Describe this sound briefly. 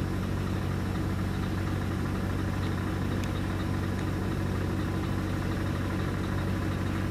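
An engine running steadily at one constant pitch: a low, even drone.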